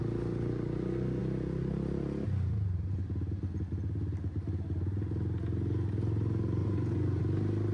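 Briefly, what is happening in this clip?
Bajaj Pulsar NS160's single-cylinder engine running through an aftermarket Akrapovic GP full-system exhaust, ridden at low speed: a loud, steady exhaust note.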